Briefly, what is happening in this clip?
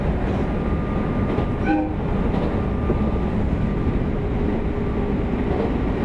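Running sound of an Abukuma Express 8100-series AC electric train with thyristor phase control, heard inside the car: continuous wheel-on-rail noise with rail-joint clicks under a steady traction-motor hum and whine.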